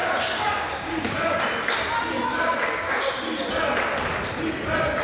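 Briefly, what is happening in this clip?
Live sound of a basketball game in a gym: a basketball bouncing on the hardwood court, heard as repeated sharp thuds, under a steady mix of shouting players and chattering spectators, all echoing in the hall.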